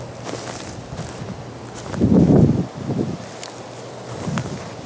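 Slow, irregular footsteps on dry grass and leaf litter, with a louder, heavier thud about halfway through.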